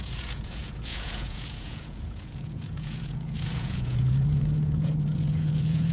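Inside a Subaru XV on a rain-wet road: tyre and rain hiss with a few brief louder gusts. About four seconds in, the car's flat-four engine note rises and holds as a steady hum climbing slightly in pitch.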